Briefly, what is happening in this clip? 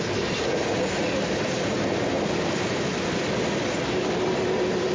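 Freight cars (tank cars, a centerbeam flatcar and boxcars) rolling past at a steady speed: a continuous rush of steel wheels on rail with clickety-clack over the rail joints.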